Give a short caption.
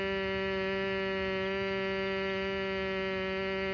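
A woman humming one long, steady note on a single pitch: the humming exhale of bhramari (bumblebee) breath.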